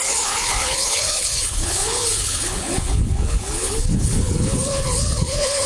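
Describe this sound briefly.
Several nitro radio-controlled off-road cars racing at once. Their small glow-fuel engines make a high buzz that keeps swooping up and down in pitch as each car revs, brakes and accelerates around the track.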